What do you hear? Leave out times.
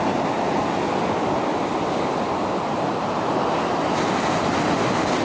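Ocean surf breaking and washing up a sandy beach.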